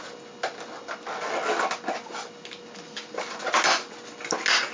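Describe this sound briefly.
Metal parts of a bandsaw mobile base kit clinking and knocking as they are unpacked from their cardboard box, with cardboard rustling.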